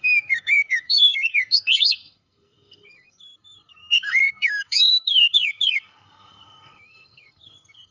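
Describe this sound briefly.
Oriental magpie-robin (kacer) singing.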